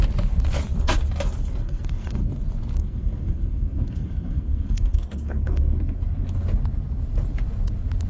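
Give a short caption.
Frequent jingling and rattling clicks over a steady low rumble, with the rattling thickest in a few stretches.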